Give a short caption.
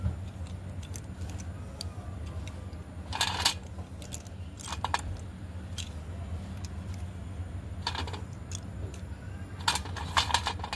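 Horse-brand slate pencils clicking and clattering against one another and on a steel plate as they are handled in a bunch, in short clusters of sharp clicks, over a steady low hum.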